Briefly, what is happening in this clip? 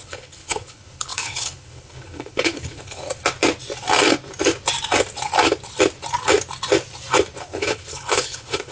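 Crushed clear ice being chewed close to the microphone.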